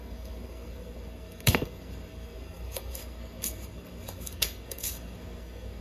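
Sharp clicks and taps of tools and parts being handled on a workbench: one loud click about one and a half seconds in, then a scattering of lighter clicks, over a steady low hum.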